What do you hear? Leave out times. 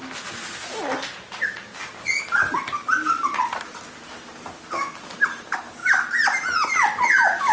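Five-week-old mini Swiss Mountain Doodle puppies whining and yipping: a few short cries that drop in pitch.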